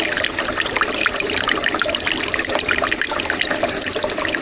Saint-Cierge-la-Serre, France - Small stream
In an underground mine and just near the entrance, a small stream makes a soft sound.
23 April 2016, ~13:00